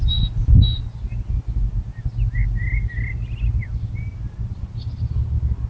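Small birds chirping: a quick run of short, high, evenly spaced chirps at the start, then a different bird's lower twittering chirps from about two to four seconds in. A steady low rumble runs underneath, with one dull thump about half a second in.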